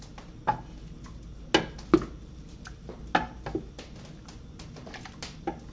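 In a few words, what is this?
wooden spoon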